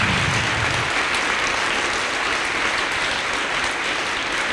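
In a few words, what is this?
audience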